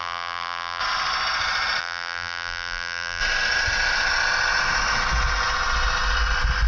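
OO gauge model train running on the layout, giving a steady high-pitched squeal of wheels and motor, with some low rumbling in the second half. It cuts off abruptly just before the end.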